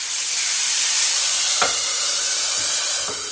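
Water poured into a hot frying pan of arepas hisses and sizzles into steam, starting suddenly and easing a little near the end. A sharp knock about one and a half seconds in and two fainter ones later, utensil or dish against the pan.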